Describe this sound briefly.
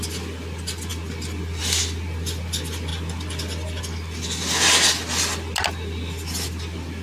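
Felt-tip pen writing on paper: faint scratching strokes over a low steady hum.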